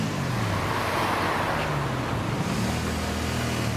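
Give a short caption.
Cars driving past one after another on a wet road, engines running and tyres hissing on the wet asphalt.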